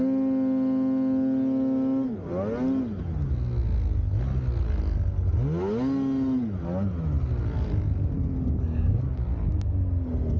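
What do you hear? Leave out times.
Two-stroke snowmobile engine running at high revs, held steady for long stretches with a few quick throttle lifts and blips.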